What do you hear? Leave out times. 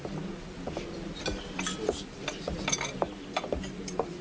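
Dishes, glassware and cutlery clinking and knocking irregularly as a tray of food and a beer mug are carried and served, a dozen or so light clinks over a low steady background hum.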